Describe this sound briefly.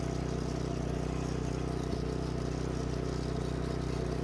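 A Yard Machines 5 hp rototiller engine running steadily at an even speed while the tiller's tines churn through garden soil.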